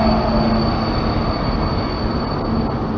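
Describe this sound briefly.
Budapest line M4 Alstom Metropolis metro train pulling into the platform and braking to a stop.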